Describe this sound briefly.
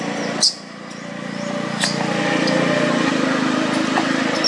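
A steady, vehicle-like rumble swells and eases off.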